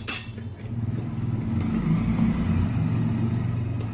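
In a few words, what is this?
spoon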